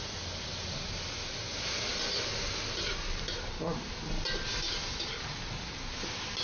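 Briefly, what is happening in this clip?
Vegetables sizzling in a hot steel wok as a little stock is ladled in, a steady hiss.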